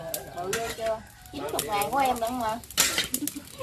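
Voices talking quietly in the background, with a few sharp clinks of a metal spatula against a wok as pieces of octopus are stir-fried.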